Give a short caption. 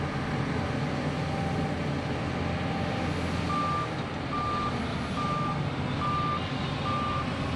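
Diesel engines of Shantui crawler bulldozers running under load while pushing mud.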